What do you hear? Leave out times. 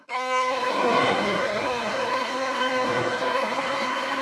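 Steady machine hum with a constant high whine.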